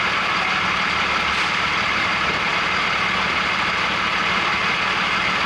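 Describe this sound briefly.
A vehicle engine idling steadily.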